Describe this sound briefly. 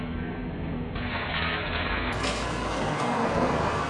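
Water running into a stainless-steel basin and splashing as cut pieces of snakehead fish are washed in it.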